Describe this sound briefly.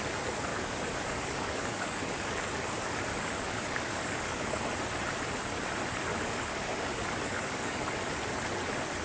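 Mountain stream rushing over rocks and small cascades: a steady, even rush of water.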